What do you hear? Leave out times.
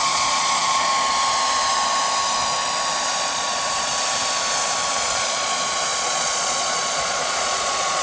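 Scale model Sikorsky S-64 Skycrane helicopter's turbine engine whining steadily with rotor noise as it hovers and flies.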